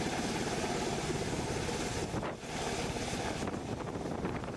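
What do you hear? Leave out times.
HH-60W Jolly Green II helicopter running: its twin turboshaft engines whine steadily over dense rotor noise.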